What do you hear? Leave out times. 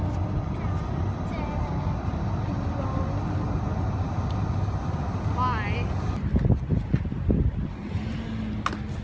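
Road noise inside a moving car.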